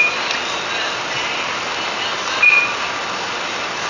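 Two short, high touchscreen key beeps from a Jensen VM9115 DVD receiver as its screen is tapped, one at the start and one about two and a half seconds later, over faint room tone.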